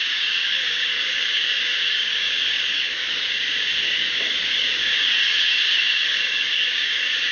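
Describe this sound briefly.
A steady low hum.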